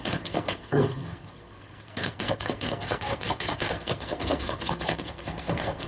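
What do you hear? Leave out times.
Small folded paper slips rustling and crackling as a hand stirs through a box full of them, in spells broken by two short pauses.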